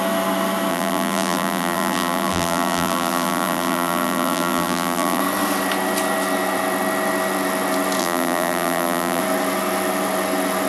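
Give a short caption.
3D printer's geared extruder stepper motor running at a constant speed while the hotend is tested: a steady hum made of several steady tones, with a couple of faint ticks.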